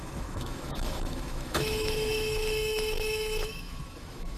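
A car horn sounds once, held for about two seconds, over steady road and engine rumble heard from inside a car.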